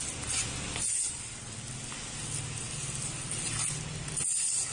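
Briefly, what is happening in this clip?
A utensil stirring thick wheat-flour cake batter in a stainless steel bowl: soft squishing and scraping, with scattered clicks against the metal. A steady low hum runs underneath.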